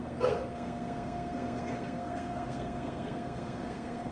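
Steady hum with a constant tone from a refrigerated soda vending machine running. About half a second in, a brief hiss and crackle as a plastic soda bottle's cap is twisted open.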